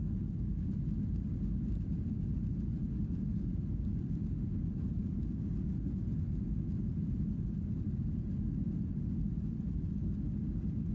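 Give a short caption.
Boeing 737 airliner's jet engines running as the plane moves on the ground, heard from inside the cabin as a loud, steady low rumble.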